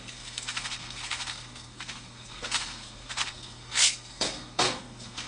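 Dry turtle food pellets rattling in a plastic canister as it is shaken out over the tank, in a run of quick rattles about a second in and then five separate shakes, the loudest about four seconds in. A steady low hum runs underneath.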